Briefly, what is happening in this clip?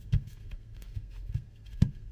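Soft paper rustling and crinkling as fingers fold and press the legs and body of an origami spider.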